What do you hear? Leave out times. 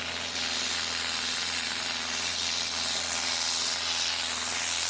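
Pulling tractor's diesel engine running flat out under heavy load as it drags a weight-transfer sled, steady throughout.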